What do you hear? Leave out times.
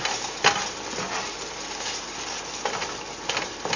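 Asparagus sizzling in a pan of garlic sauce as it is stirred, with irregular clacks and scrapes of the utensil against the pan over a steady sizzle.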